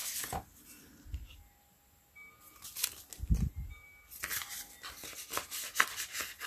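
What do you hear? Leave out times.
Paper rustling and crinkling, with small clicks and scrapes, as the stiff card and foil-paper pages of a handmade junk journal are turned and lifted by hand.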